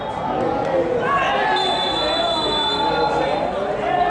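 Referee's whistle: a brief toot, then one long blast of about two seconds, stopping play. Players' voices shout around it.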